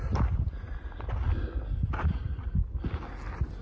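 Footsteps on loose sandstone slabs and rubble, a few separate steps.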